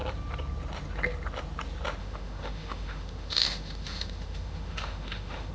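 A person chewing and biting crunchy food close to the microphone, with small crackling crunches throughout and one louder crunch about three and a half seconds in.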